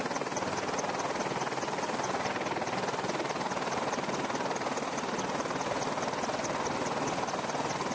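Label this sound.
helicopter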